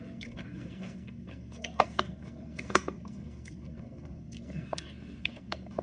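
Close-up chewing of crunchy pickled vegetables (pickle chips and pickled carrot). A run of small crunches, with a few sharper, louder bites about one and a half and two and a half seconds in.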